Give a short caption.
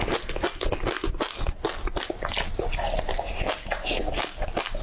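Close-miked crunchy chewing.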